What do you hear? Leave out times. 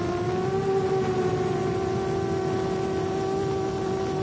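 Micro quadcopter's four RCX NK1306 4000KV brushless motors spinning HQ 4x2.5 props, a steady whining buzz in flight.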